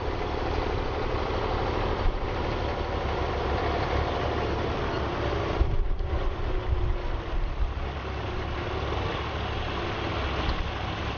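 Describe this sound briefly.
Bukh Juno tractor's diesel engine running steadily as it pulls a plough through stubble, with an uneven low rumble in the first part.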